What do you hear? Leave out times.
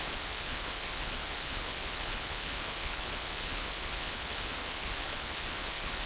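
Loud, steady stereo white noise: a constant, even hiss that never changes.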